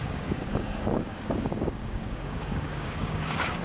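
Riding a bicycle on wet brick streets: wind buffeting the microphone over steady road rumble, with several knocks and rattles in the first two seconds and a short hiss about three and a half seconds in.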